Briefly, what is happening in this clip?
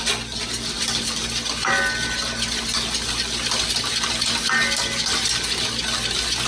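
Wire whisk beating instant pudding mix and milk in a stainless steel mixing bowl: continuous rapid scraping and clicking of the wires against the metal bowl, the mixture still thin and not yet thickened.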